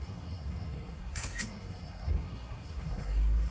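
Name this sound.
outdoor ambience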